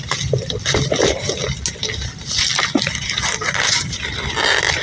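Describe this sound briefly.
Dry leaves and twigs crunching, rustling and snapping as someone pushes through dense undergrowth, with irregular sharp cracks.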